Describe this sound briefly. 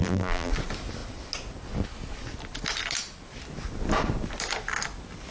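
Hand-lever metal shrinker clamped in a vise, its toothed dies biting and squeezing the lip of a sheet-metal patch panel: several irregular metallic clanks and crunches, one per squeeze of the handle, as the lip is shrunk into a curve.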